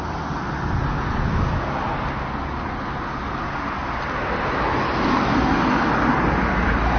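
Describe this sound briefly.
A car passing on the adjacent road.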